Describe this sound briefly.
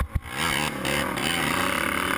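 A racing quad's engine at race pace, revving up and down as the throttle is worked, with a few brief dips where the throttle is cut.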